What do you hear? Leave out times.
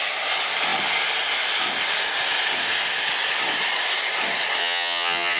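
Loud, steady hiss of escaping steam from an LSWR M7 0-4-4T steam tank engine, vented from the top of the boiler and from the cylinder drain cocks as it moves off slowly.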